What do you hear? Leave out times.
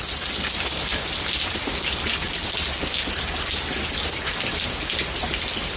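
Heavy rain falling steadily on tree leaves and concrete paving stones: a dense, even hiss dotted with many sharp little drop impacts.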